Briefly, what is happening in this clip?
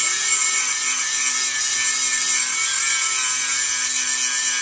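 Angle grinder with an abrasive disc cutting into a steel truck chassis rail: a steady high whine over a grinding rasp.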